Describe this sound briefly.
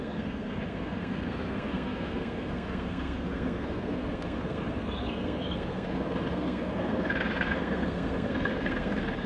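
A steady low engine drone with no clear rhythm.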